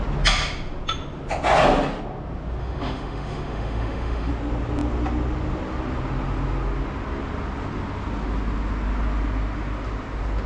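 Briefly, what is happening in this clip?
Metal tools clinking and knocking against the underside of a Volkswagen Kombi during an oil change.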